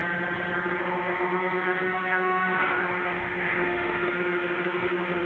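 Electric motors and propellers of several radio-controlled airplanes flying overhead: a faint, steady buzzing drone of a few overlapping tones, with one lower tone dropping out about halfway.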